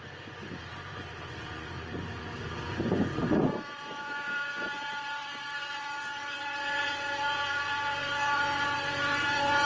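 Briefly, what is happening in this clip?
FEPASA diesel-electric locomotive D-2353 running as it approaches.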